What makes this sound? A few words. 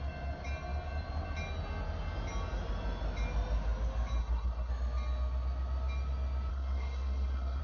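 locomotive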